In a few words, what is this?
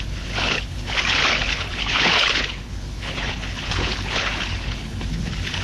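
water splashing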